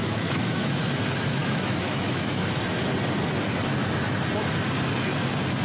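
Steady jet engine noise from Air Force One, a four-engine Boeing VC-25A (747), rolling along the runway.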